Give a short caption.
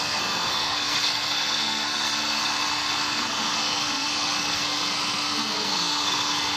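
Electric heat gun running steadily: a constant rush of blown air with a steady low hum from its fan motor.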